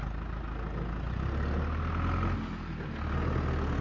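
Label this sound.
toy tractor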